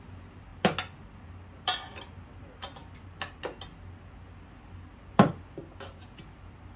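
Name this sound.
hand tools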